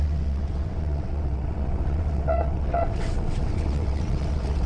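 Fishing boat's engine running with a steady low drone as the boat moves through the water. About halfway through, two short beeps sound half a second apart.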